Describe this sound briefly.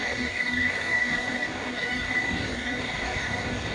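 Livestock wagons of a freight cattle train rolling past close by, their wheels running on the rails with a steady high-pitched squeal over a low rumble.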